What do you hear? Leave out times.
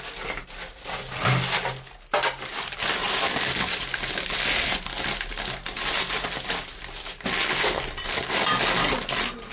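Clear plastic packaging wrap crinkling and rustling as nonstick pans are unwrapped and handled, with occasional sharp knocks of the pans.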